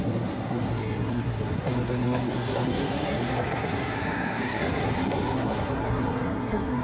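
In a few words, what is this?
train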